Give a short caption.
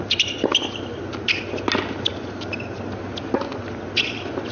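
Tennis ball on a hard court: a long rally of racket strikes and ball bounces going back and forth, irregularly spaced sharp pops, some much louder than others.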